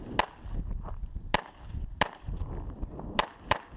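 Six pistol shots from a .40 S&W EAA/Tanfoglio Witness Elite Match, fired at targets in quick pairs and singles during a timed USPSA stage.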